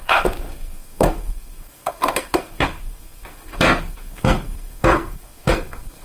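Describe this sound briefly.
Plastic Lego Technic pieces clicking, snapping and knocking as beams are pressed onto a rail over a chain track: an irregular, fast series of sharp clicks.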